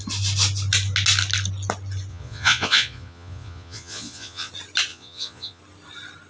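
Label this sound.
cat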